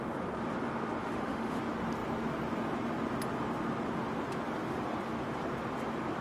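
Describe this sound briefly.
Steady cabin noise of an Airbus A340-300 in flight: airflow and engine roar with a faint low hum.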